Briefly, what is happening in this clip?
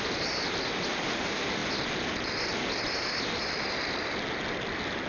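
Wind rushing over an onboard camera's microphone as a Multiplex Heron RC glider glides down.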